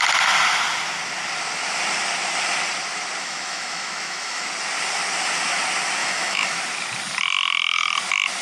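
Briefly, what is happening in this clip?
Rock ptarmigan croaking calls: short rough bursts scattered through.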